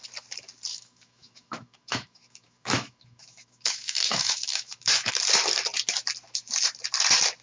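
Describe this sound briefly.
Plastic trading-card pack wrapper crinkling and tearing as it is handled, in two long stretches of crackle with a few light clicks between them.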